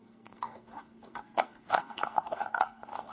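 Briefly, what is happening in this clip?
Handling noises: a few sharp clicks.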